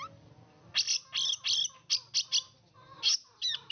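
Long-tailed shrike (cendet) giving its 'ngetet' chattering call: one short call near the start, then a run of loud, rough notes about four or five a second, a short break, and more notes near the end.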